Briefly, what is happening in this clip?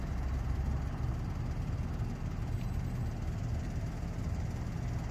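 Steady road traffic and idling vehicle engines: a low, even rumble with no single event standing out.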